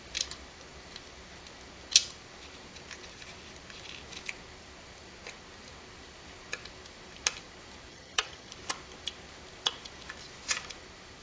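Scattered light clicks and ticks of a small collared screw being fastened into a plastic planetarium base by hand, with one sharper click about one and a half seconds in.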